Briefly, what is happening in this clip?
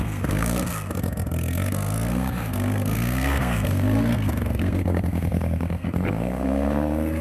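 Car engine revving up and down over and over as a stripped-down, roofless car is driven hard across a rough field.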